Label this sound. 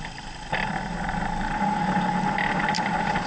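off-road vehicle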